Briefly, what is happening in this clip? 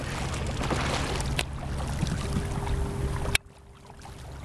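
Minn Kota 50 lb-thrust electric trolling motor humming steadily as it pushes a Zodiac inflatable dinghy, with water rushing and lapping along the hull. The sound breaks off abruptly and restarts a few times.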